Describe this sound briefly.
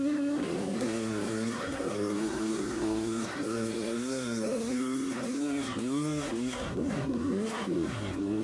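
KTM 300 XC TPI single-cylinder two-stroke dirt bike engine being ridden.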